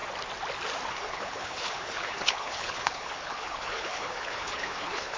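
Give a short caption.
Steady rush of river water running over a riffle.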